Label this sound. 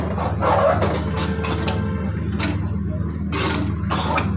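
frying pan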